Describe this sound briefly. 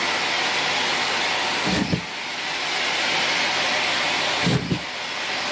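Miele C3 canister vacuum cleaner running steadily with a loud rushing hiss as its floor head works over loose socks on a carpet.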